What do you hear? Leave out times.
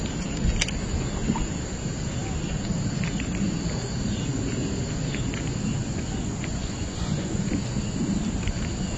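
Steady outdoor pond ambience with faint insect chirping and a few soft ticks.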